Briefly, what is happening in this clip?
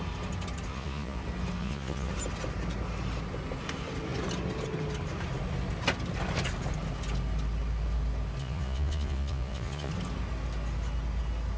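Heavy road-building machinery running: the steady low diesel rumble of an asphalt paver and a tandem road roller laying tarmac.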